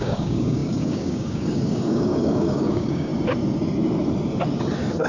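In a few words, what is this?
propane torch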